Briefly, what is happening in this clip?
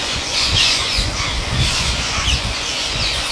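A large flock of rose-ringed parakeets screeching together: a dense, unbroken chorus of overlapping high-pitched calls.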